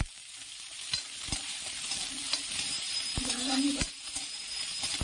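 Chopped green chillies sizzling in a spoonful of hot oil in a kadhai. A metal spatula stirs them, knocking and scraping against the pan several times.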